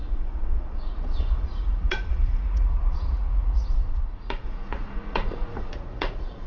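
Kitchen handling sounds of a wooden spoon scooping meat-and-potato filling into a dough-lined bowl: a sharp, ringing knock of the spoon on the bowl about two seconds in, then several lighter clicks in the second half as the filled dough is handled in its glass bowl. A low rumble runs underneath.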